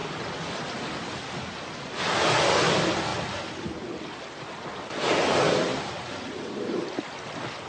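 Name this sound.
whale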